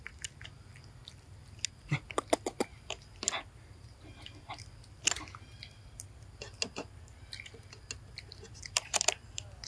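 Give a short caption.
A pig-tailed macaque chewing food close to the microphone: faint, irregular crunching clicks, louder in a few short clusters.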